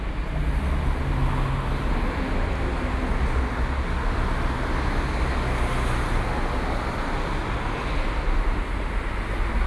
walking in the Street, Police car, Traffic Sound, Footsteps